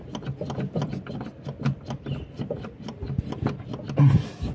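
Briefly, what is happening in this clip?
Hand primer pump on a Hyundai Galloper's diesel fuel filter being worked by hand.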